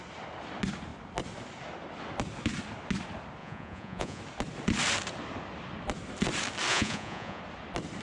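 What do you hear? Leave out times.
Aerial fireworks display.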